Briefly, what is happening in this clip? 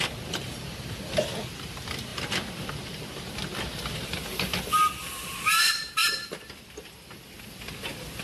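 Miniature steam railway train running, its wheels clicking over the rail joints.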